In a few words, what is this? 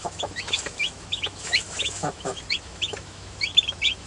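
chick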